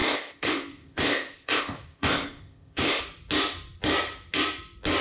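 Hammer striking a bearing driver about twice a second, driving a balance shaft bearing into the bore of a Mitsubishi 4G63 engine block: about ten sharp blows, each ringing briefly, with a short pause a little after two seconds.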